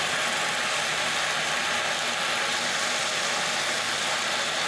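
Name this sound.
frying vegetables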